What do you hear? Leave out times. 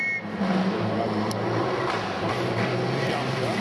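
Siren on a Land Rover course car: a fast yelp.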